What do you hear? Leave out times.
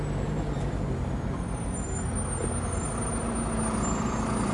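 A motor vehicle's engine running steadily with a low hum.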